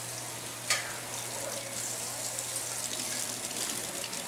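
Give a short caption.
Food frying in a pot on a gas stove with a steady sizzle, while a kitchen tap runs over fruit being rinsed at the sink. A few sharp knocks of utensils come through.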